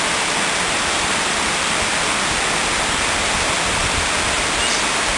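Steady outdoor background noise: an even rushing hiss with no distinct calls or events.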